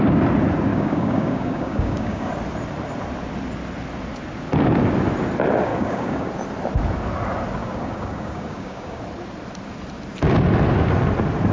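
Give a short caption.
Fireworks shells bursting overhead.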